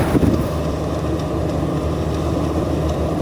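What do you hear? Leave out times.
Car driving fast on an unpaved dirt track.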